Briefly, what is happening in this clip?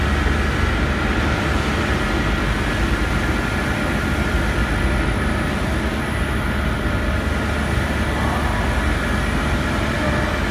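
Thin plastic sheet extrusion line running steadily: a constant deep rumble from its motors and rollers, with several steady whining tones over it.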